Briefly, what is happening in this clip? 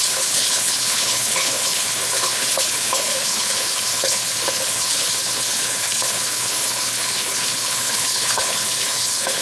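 Sliced sausage, bell peppers and onion sizzling in a stainless steel pot while a wooden spoon stirs them, clacking against the pot now and then.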